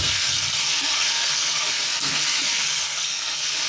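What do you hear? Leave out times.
Chopped tomato, green chillies, garlic and coriander sizzling in hot oil in a metal kadhai while a spatula stirs them.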